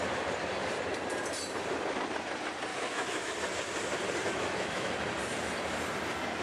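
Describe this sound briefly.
Loaded grain hopper cars of a freight train rolling past close by: a steady rumble and rattle of steel wheels on the rails. A few brief high-pitched squeals from the wheels break through now and then.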